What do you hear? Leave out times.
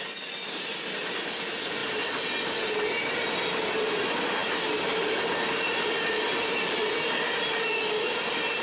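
Freight train cars rolling past on a curve, a steady rumble of steel wheels on rail with a wavering wheel squeal.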